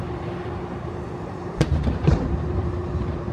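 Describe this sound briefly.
Japanese star mine fireworks barrage: volleys of aerial shells bursting.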